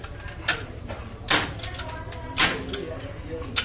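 Hand staple gun shooting staples into drape fabric: about five sharp snapping clicks at uneven intervals, the second and third much the loudest.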